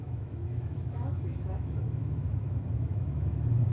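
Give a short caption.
Cummins ISL9 diesel engine of a 2011 NABI 40-foot transit bus pulling away.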